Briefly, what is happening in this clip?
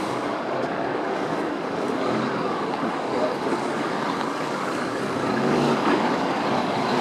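Road traffic noise.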